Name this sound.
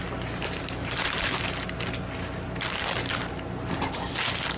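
plastic packaging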